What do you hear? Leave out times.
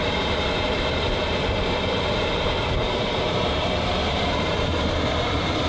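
Chinese diesel air heater running steadily, turned down from full power: an even rushing hum from its blower and burner.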